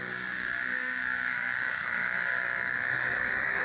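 Small engine of a single-stage snowblower running at a steady buzz, growing slightly louder toward the end.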